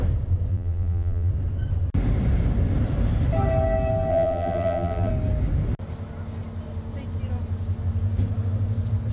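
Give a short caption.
Passenger train running, heard inside the coach as a steady low rumble with scattered clicks of the wheels over the rails.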